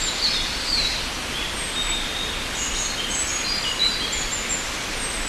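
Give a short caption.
Small birds chirping and twittering in quick flurries of short high calls, over a steady faint hiss.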